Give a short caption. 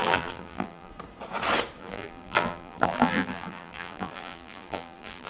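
A small cardboard shipping box opened by hand: irregular scrapes, rustles and small knocks of the cardboard flaps.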